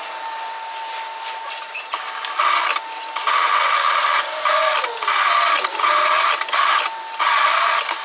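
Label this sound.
sewing machine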